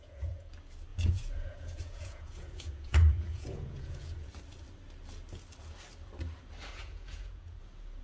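Hands working a ball of chapati dough over a granite countertop: quiet handling sounds and a couple of soft knocks, with one sharp thump about three seconds in.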